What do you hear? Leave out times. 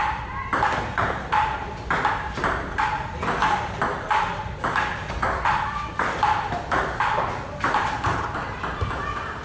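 Table tennis rally.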